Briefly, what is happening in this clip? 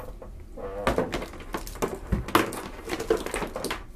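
Flat modular power-supply cables being pulled apart and handled: rustling of the cables and light clicks of their plastic connectors.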